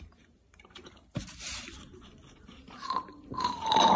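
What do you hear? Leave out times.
Someone drinking soda through a plastic straw from a glass bottle.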